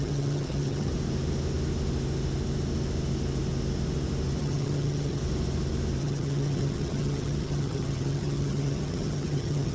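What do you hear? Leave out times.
Helicopter in steady flight heard from inside the cabin: a constant low drone of rotor and engine over a rushing hiss, unchanging in pitch and level.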